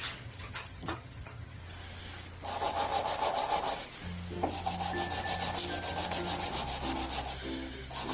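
Fine stainless-steel wire brush scrubbing the threads of a brass blowtorch pump part in quick scratchy back-and-forth strokes. The strokes start about two and a half seconds in and pause briefly twice, with a few light handling clicks before they begin.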